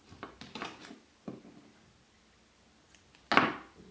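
Soft handling sounds of a crochet hook working cotton thread, with one sudden, louder short noise about three and a half seconds in.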